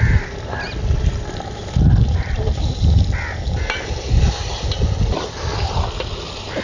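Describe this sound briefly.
Raw mutton pieces going into hot oil with browned onions and ginger-garlic paste, sizzling and frying, while a steel ladle scrapes and stirs in the pot with repeated knocks.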